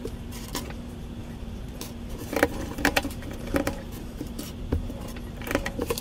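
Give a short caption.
Small plastic Lego bricks clicking and clattering as they are picked up and pressed together, in scattered irregular taps with a few sharper snaps.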